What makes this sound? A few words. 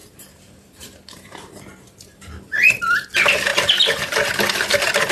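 whisk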